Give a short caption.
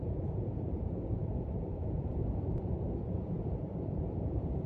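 Steady in-cabin road noise of a Subaru Impreza cruising at expressway speed: a low, even rumble of tyres and engine.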